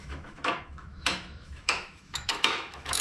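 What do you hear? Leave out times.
Ratcheting spanner clicking as it tightens the nut on a locomotive horn stay. A few scattered clicks and knocks come first.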